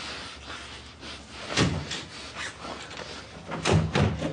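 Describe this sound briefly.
Knocks and thumps of two people bumping against walls and furniture while kissing.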